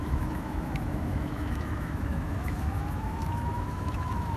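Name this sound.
water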